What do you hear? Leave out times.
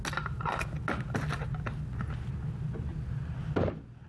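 Plastic hair-product jars and bottles handled on a barber's counter: a string of sharp clicks and knocks as lids are worked and containers are picked up and set down.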